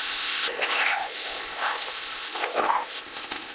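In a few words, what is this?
frying food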